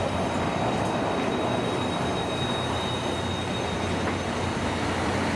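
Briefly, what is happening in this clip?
Steam-hauled passenger train rolling slowly into the platform, a steady rumble of coach wheels on the rails with a low hum beneath.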